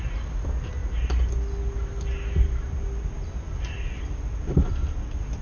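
Small metal and plastic parts of a hand-assembled rig being handled on a desk: faint scrapes and light clicks, with a sharper click about four and a half seconds in.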